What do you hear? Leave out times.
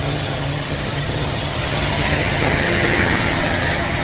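A car driving past on the road.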